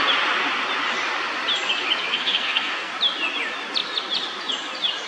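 Small songbirds chirping in quick series of short, falling notes from about one and a half seconds in, over steady background noise that slowly fades.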